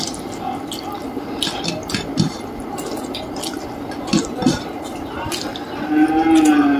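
Close-up eating sounds: wet lip smacks and chewing clicks, and fingers squishing rice mixed with curry, in scattered small ticks. A short hum is heard near the end.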